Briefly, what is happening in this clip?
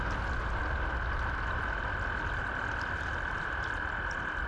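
River water running and gurgling over a shallow rocky riffle, a steady rushing that slowly eases, with a faint steady high tone underneath.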